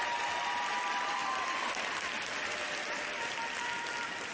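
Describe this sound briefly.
Arena crowd applauding.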